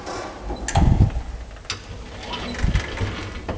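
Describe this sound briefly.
An old Graham Brothers elevator's doors and gate being worked: a series of bangs, clatters and clicks.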